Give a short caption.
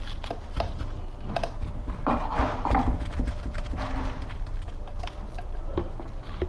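Small resin roller working polyester resin into fibreglass mat on a timber rill: irregular sticky crackles and clicks.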